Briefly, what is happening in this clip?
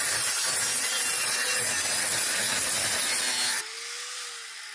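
Angle grinder with a thin abrasive cutoff disc cutting 1/16-inch stainless steel sheet, giving a loud, steady, high-pitched grinding hiss.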